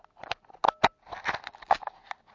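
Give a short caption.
Close handling noise as a person sits down in snow: clothing rustles and scrapes against the body-worn camera, with irregular crunches of snow and sharp clicks.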